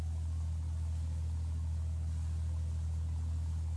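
Motorboat engine running with a steady low drone, recorded on board the boat.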